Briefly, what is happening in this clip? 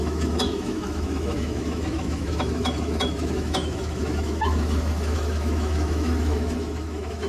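Lathe chuck key being turned in the chuck to tighten its jaws on a steel pipe, giving short sharp metallic clicks in small groups, over a steady low machine hum.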